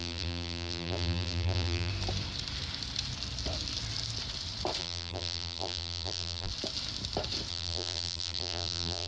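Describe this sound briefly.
Eggs sizzling in a hot black steel pan over a wood fire.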